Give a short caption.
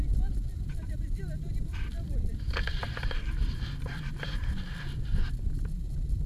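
Wind buffeting an action camera's microphone as a low, uneven rumble, with scattered clicks and rustles of paragliding harness buckles and straps being handled and fastened, and faint voices.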